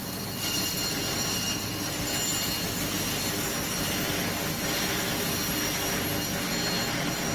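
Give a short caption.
Meat band saw running with its blade cutting through a large block of marbled beef.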